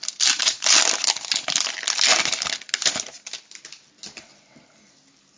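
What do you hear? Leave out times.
Foil trading-card pack wrapper crinkling as it is torn open by hand.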